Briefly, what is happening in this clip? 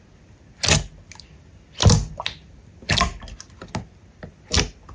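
Slime being squeezed and pressed by hand.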